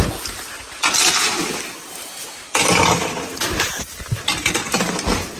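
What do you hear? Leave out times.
Irregular scraping and knocking of hand tools working cement on a floor being laid, in five or six separate strokes.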